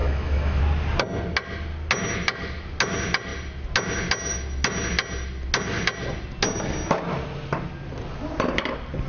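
A hammer striking the side of a Mitsubishi Triton's cast steering knuckle in a rapid run of sharp metallic blows, two to three a second, some with a high ring, to shock the ball joint's tapered stud loose. The blows stop about seven seconds in, with a couple more near the end, over a low hum that fades about halfway.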